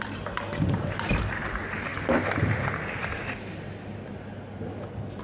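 A table tennis rally ends: a few sharp clicks of the plastic ball off bat and table, then scattered single clicks and knocks as the ball bounces away.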